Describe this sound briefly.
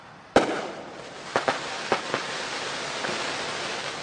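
Fireworks going off.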